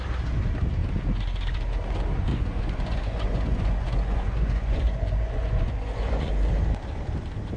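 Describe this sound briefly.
Off-road vehicle driving along a rough track: a steady, heavy low rumble of engine and drivetrain, with scattered knocks and rattles.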